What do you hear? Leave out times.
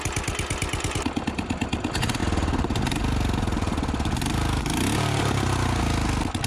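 Royal Enfield Bullet 500's single-cylinder engine beating through its exhaust.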